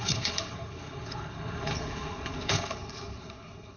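Metal multimeter probe tips clicking and tapping on solder joints of an SMPS power-supply board during a continuity check: a quick cluster of three clicks in the first second, a few fainter taps, and the loudest single click a little before three seconds in.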